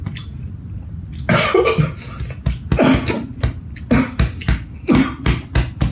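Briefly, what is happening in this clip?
A man coughing after choking on watermelon.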